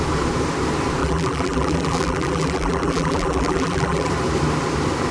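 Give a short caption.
Water flowing through the buried Los Angeles Aqueduct conduit, picked up by a microphone lowered into an access portal: a steady rush with a few held tones in it.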